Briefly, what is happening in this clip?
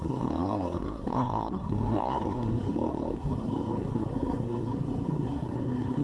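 Pit bike engines running at low speed as a group rides slowly over dirt, the nearest bike's engine steady and loud.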